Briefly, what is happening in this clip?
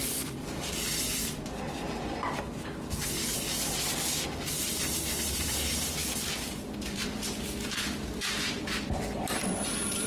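Paper towel rubbed by hand over the inside of a brown mallee burl bowl, in repeated wiping strokes with short pauses.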